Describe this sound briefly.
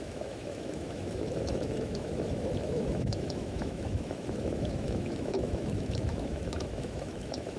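Steady rain falling on grass and leaves, with scattered drops ticking.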